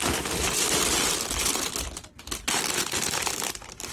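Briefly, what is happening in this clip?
Clear plastic clothing bags crinkling and tearing as they are handled and ripped open, in uneven bursts.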